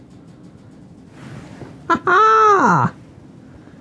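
A man's drawn-out wordless exclamation of delight, just under a second long, its pitch rising and then falling away. A breath comes before it, over quiet room background.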